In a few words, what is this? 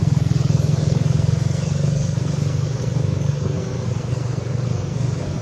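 engine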